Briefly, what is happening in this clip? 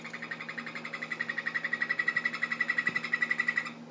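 Golden poison frog (Phyllobates terribilis) advertisement call.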